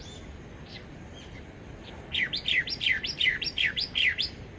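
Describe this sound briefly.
Chinese hwamei singing in two loud bouts, each a fast run of repeated rising whistled notes breaking into louder, varied ringing phrases.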